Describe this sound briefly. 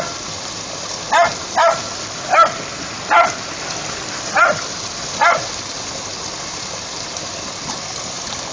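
A dog barking in short, high-pitched yaps, in three bursts of several barks each, over the steady rush of storm-drain water gushing from a pipe into a rocky stream.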